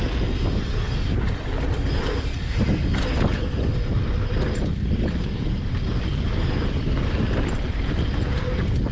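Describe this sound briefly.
Mountain bike descending a gravel and dirt trail at speed: steady wind buffeting on the microphone over tyres rolling on loose gravel, with the bike's chain and frame rattling and knocking over bumps.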